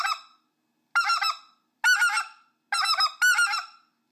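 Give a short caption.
Specklebelly (white-fronted goose) call by Basin Waterfowl Calls blown in the basic three-note 'tee-hee-hee' call, blown straight through with the fingers down. About eight quick, loud groups of notes in a row, with short gaps between.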